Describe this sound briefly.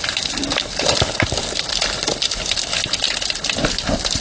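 Underwater ambience: a steady water hiss crowded with many sharp clicks and crackles, with a few brief low hums.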